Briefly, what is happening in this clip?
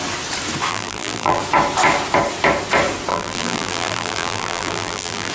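Hand work over a wood-fired coconut-and-sugar cooking pot.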